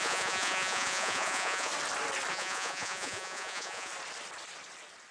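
Audience applauding, a dense patter of many hands clapping, which fades away over the last two seconds.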